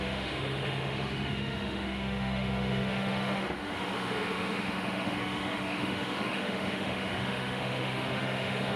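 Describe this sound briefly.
An engine running steadily, its low hum shifting in pitch a few times.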